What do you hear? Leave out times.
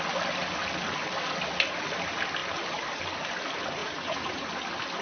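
Water pouring from a perforated inlet pipe into a homemade fleece filter and running through the fleece, a steady rushing trickle.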